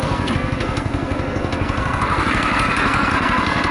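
Yerf-Dog 3203 go-kart's small engine running steadily as the kart drives through snow, with a faint whine rising slightly in the second half and a short knock right at the end.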